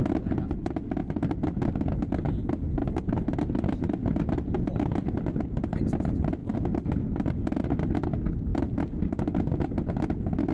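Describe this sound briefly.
Fireworks display.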